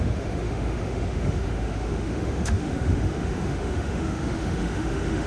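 Vintage PCC streetcar running close by with a low, steady rumble, and one short sharp click a little under three seconds in.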